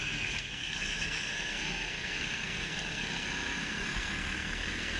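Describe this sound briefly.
Go-kart running at speed around an indoor track, heard on board: a steady, loud motor noise whose pitch rises and falls as it goes through the corners.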